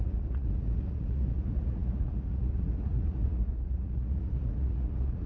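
Wind buffeting the microphone of a GoPro on a moving bicycle: a steady low rumble.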